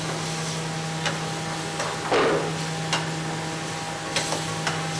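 Metal spoon knocking and scraping against a frying pan as daal is stirred and fried, a few sharp clacks with one louder scrape about two seconds in, over a steady machine hum.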